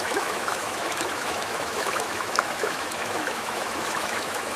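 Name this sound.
stream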